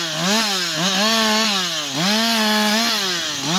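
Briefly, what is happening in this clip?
Husqvarna 560 XP two-stroke chainsaw running at high revs while cutting through felled logs.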